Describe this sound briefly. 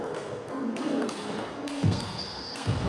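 Table tennis ball clicking off bats and bouncing on the table in rallies, a string of short sharp pings, over a steady murmur of voices in the hall.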